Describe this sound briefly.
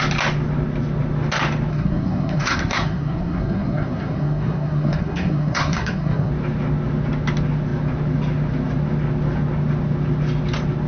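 Nerf blaster firing foam darts into a plasterboard wall.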